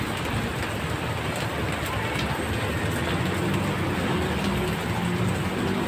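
Heavy rain pouring down in a steady hiss, with a motor vehicle's engine running underneath from about halfway through.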